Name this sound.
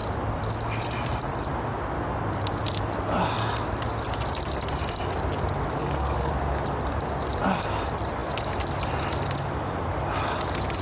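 cricket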